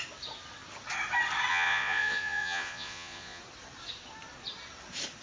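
A rooster crowing once, a call of about a second and a half about a second in, with small birds chirping faintly around it.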